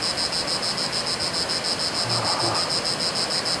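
Cicadas singing: a high-pitched buzz that pulses evenly several times a second, without a break. It is the males' call to attract a mate.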